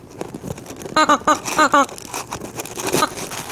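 Rubber rabbit squeeze toy (Oshaberi Doubutsu talking ball) squeezed through its plastic mesh net: about half a second in it lets out four short, squeaky, voice-like squeals. Between squeezes the net and packaging crinkle under the fingers.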